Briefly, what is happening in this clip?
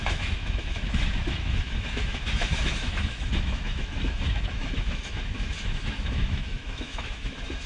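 Sri Lanka Railways intercity train running, its wheels clattering over the rails, heard through an open carriage door.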